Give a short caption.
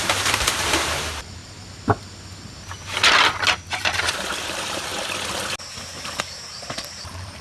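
A run of outdoor sounds.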